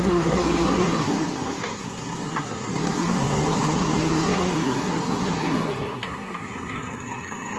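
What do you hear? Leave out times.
JCB 3DX backhoe loader's diesel engine working under load as the front loader bucket moves soil.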